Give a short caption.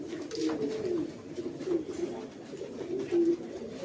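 Domestic pigeons cooing continuously, several birds' low warbling coos overlapping.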